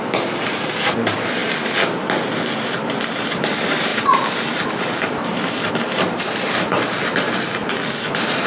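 Stick (arc) welding: the electrode arc crackles and sizzles steadily as a steel rod handle is welded onto a steel tank, with short breaks where the arc stops and restarts.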